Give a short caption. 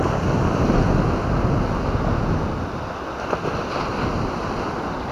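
Wind buffeting the microphone over water rushing and splashing along a fishing kayak's hull.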